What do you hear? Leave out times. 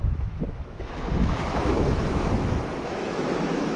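Small waves washing up a sandy beach, with wind buffeting the microphone.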